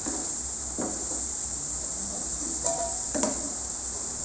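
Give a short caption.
Spatula stirring grated carrot in a nonstick pan: soft scraping and several sharper knocks of the spatula against the pan, over a steady sizzle of the carrot frying in ghee.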